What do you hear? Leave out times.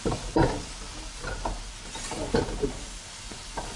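A plastic slotted turner scrapes and taps against a non-stick wok in irregular strokes while stirring and breaking up ground meat, over a faint steady sizzle of the meat frying.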